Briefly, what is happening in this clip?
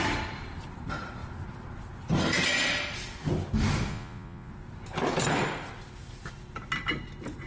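Hand work on a disc brake: new brake pads being seated in the caliper bracket, with scattered light metal clicks and scrapes and three louder clattering bursts spread through.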